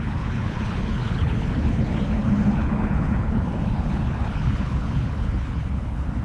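Nordex N90 wind turbine's rotor turning, the blades making a whooshing swish that swells to a peak midway and eases off again, over a steady low rumble.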